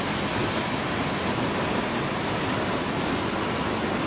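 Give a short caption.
Upper tier of the Tatzelwurm Waterfall pouring down a rock face into its gorge: a steady, unbroken rush of falling water.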